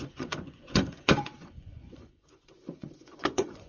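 Sharp clicks and knocks as a Corsair Vengeance LPX DDR4 memory stick is pushed into its motherboard slot inside a desktop PC case. There are a couple of strong clicks about a second in and two close together near the end.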